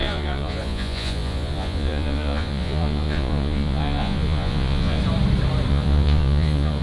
集成飯店, Jincheng Township - At the restaurant
At the restaurant
福建省, Mainland - Taiwan Border, 2 November 2014, 19:03